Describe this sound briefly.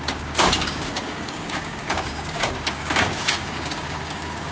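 Natural-gas automated side-loader garbage truck working the curb, its engine running steadily under a series of sharp knocks and bangs as the arm grips, dumps and sets down carts.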